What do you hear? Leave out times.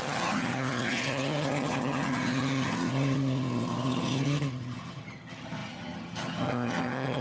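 Rally cars at full speed on a gravel stage, engines revving hard and dropping in pitch at gear changes and braking, again and again, with gravel spraying from the tyres.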